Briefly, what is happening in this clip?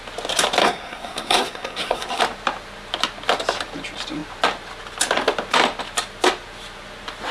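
Small hand tools being handled on a workbench: a run of irregular sharp clicks and clacks, a couple of dozen in all.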